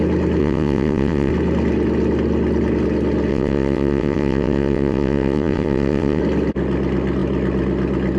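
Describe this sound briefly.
A 1997 Chevrolet Corvette C5's LS1 V8 running at a steady idle just after starting, heard close to its quad exhaust tips. This is the engine's first run with a newly installed ATI Super Damper harmonic balancer.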